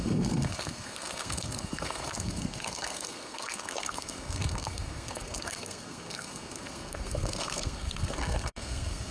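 Hands squishing and tossing pieces of trout in a thick wet marinade in a glass bowl: irregular squelches and sticky clicks of fish against glass. After a short break a little before the end, only a steady outdoor hush of breeze and leaves remains.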